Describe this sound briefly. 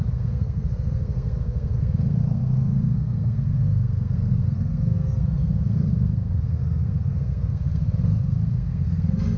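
Steady low rumble of a motor scooter riding through traffic on a wet road.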